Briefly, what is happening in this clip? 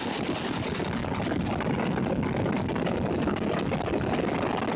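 Bass Cat bass boat under way: its outboard motor runs steadily beneath a loud rush of wind and water.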